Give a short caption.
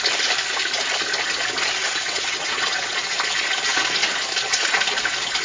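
Hand masonry work: concrete blocks and mortar being set, with scattered light knocks and scrapes, over a steady rush of running water and a thin high steady tone.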